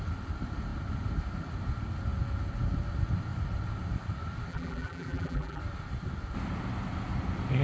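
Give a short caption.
Car engine idling steadily, a low even rumble, with a faint steady high-pitched whine over it.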